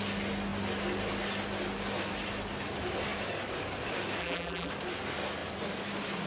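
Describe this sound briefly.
Large vertical packing machine running: a steady, loud mechanical noise over a constant low hum.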